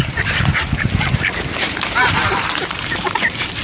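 Domestic geese and mallard ducks honking and quacking while feeding in a crowd, with many short calls overlapping and one clearer call about halfway through.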